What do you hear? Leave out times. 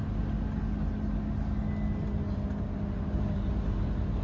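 Scania K230UB city bus's five-cylinder diesel engine running under way.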